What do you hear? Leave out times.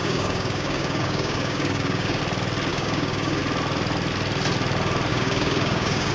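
Small boat engine running steadily at a constant speed, carrying the boat along.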